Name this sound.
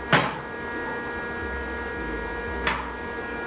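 knocking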